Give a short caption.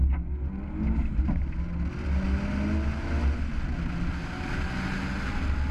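Rally car engine held at wavering revs.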